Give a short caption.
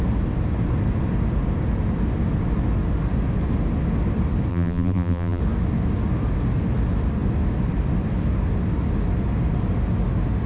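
Airbus A319 cabin noise at a window seat beside the wing on descent: a steady low rumble of the jet engines and airflow, with a faint steady hum above it.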